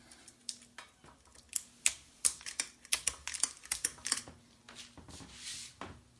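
Hunter Sea Air ceiling fan running on medium with a faint, steady low motor hum. Over it comes a scatter of irregular sharp clicks and taps, which are the loudest sounds.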